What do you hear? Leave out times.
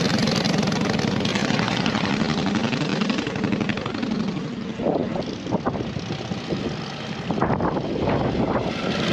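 Several motorcycles, vintage machines among them, ride by one after another through a bend, their engines rising and falling in pitch as each passes.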